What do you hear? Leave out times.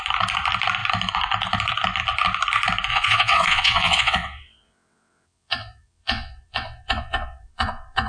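Keychron K2 mechanical keyboard with lubed, filmed Gateron Yellow linear switches and PBT keycaps, typed on fast, giving a dense, continuous run of keystrokes with a few brief pauses.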